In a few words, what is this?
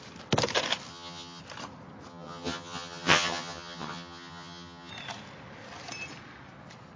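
logs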